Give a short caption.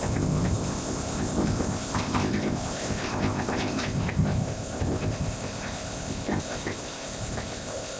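Steam locomotive Otter of the 2 ft gauge Groudle Glen Railway hauling its carriages, heard from a carriage behind it: a steady hiss of steam over the running of the train on the rails.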